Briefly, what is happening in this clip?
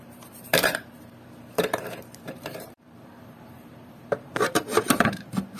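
A series of separate clatters and knocks as biscuits go into a plastic food processor bowl.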